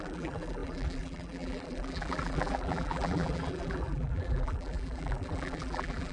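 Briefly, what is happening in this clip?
Wind buffeting an action camera as a 2021 Commencal Meta AM 29 mountain bike descends dirt singletrack at speed, with tyres rolling on the dirt and the bike rattling over bumps.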